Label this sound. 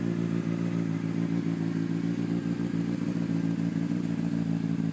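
motorcycle engine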